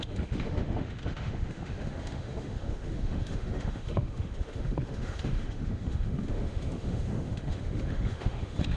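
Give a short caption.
Wind buffeting the action camera's microphone on a fast mountain bike descent, with the bike clattering and knocking continuously as it runs over a rough dirt trail.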